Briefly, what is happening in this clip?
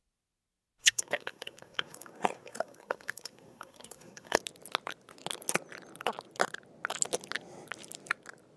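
An animal chewing crunchy food: a quick, irregular run of crisp crunches.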